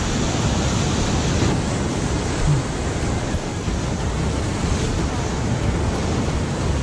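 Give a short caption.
Ocean surf breaking and washing over a rock ledge, a steady, loud rush of water, with wind rumbling on the microphone.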